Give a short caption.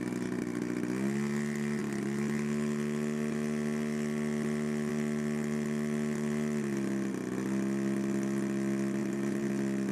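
The 111cc two-stroke gasoline engine of a large-scale Extra 300L model airplane running on the ground while held in place.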